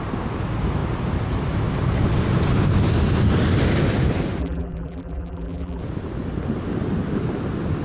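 Ocean surf: a wave swells and breaks about three seconds in, then drains away, with a smaller swell near the end before the sound fades out.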